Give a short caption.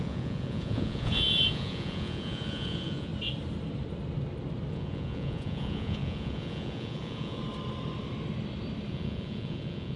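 Steady road and engine noise of a car heard from inside the cabin, a low even rumble.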